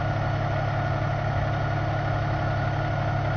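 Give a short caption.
Diesel engine of a parked semi truck idling steadily.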